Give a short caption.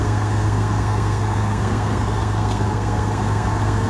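New Holland combine harvester's engine and threshing machinery running steadily while harvesting wheat, a continuous low drone.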